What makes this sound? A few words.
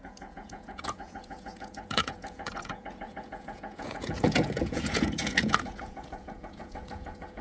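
motor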